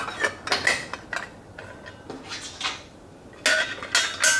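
Small metal clicks and clinks as a steel circular saw blade is seated on the arbor and the washer and arbor bolt are put back on by hand, with two brighter clinks that ring briefly near the end.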